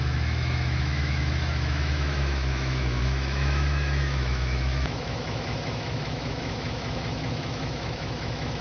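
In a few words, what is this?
diesel engine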